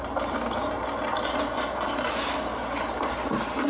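Steady low noise from a film soundtrack playing through a television speaker, with a brief hiss a little past halfway and a couple of short faint sounds near the end.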